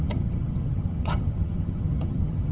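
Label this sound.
computer clicks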